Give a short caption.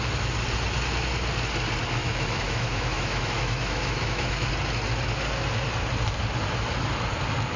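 Steady rush of wind over a bike-mounted action camera's microphone while cycling at about 30–35 km/h, with city road traffic rumbling beneath.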